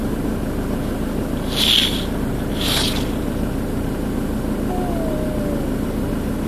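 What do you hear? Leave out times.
Vehicle engine idling steadily, heard from inside the cab.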